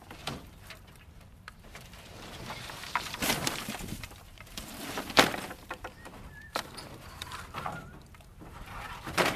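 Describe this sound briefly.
Old wooden boards pulled from a truck bed and thrown one after another onto a pile of lumber, each landing with a sharp wooden clatter, about a dozen times at uneven intervals.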